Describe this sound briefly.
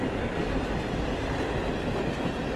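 Freight train of open-top hopper cars rolling past close by: a loud, steady rumble of steel wheels on the rails.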